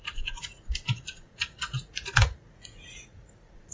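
Computer keyboard typing: a run of irregular keystrokes, with one heavier keystroke about two and a half seconds in.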